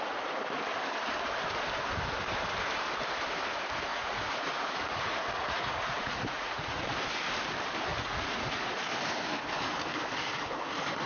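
Many pangasius catfish splashing and thrashing at the pond surface as they feed, a steady splashing with a couple of louder surges in the second half.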